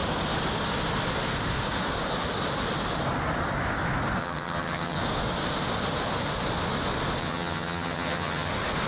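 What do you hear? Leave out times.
Oshinkoshin Falls, a large waterfall, giving a loud, steady rush of falling water.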